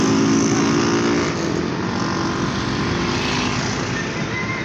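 A motor engine hums steadily over a broad rushing noise; the hum fades after about a second and a half while the rushing noise goes on.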